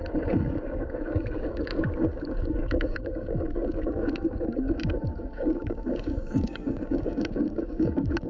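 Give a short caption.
Underwater sound of divers working a fishing net over a coral reef: a muffled water rumble with gurgling bubbles and scattered sharp clicks.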